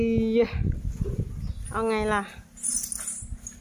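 A woman's voice, first a drawn-out "oh" and then a short phrase about two seconds in, with low rumbling noise between them and a brief hiss near the end.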